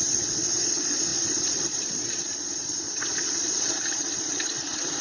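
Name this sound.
insects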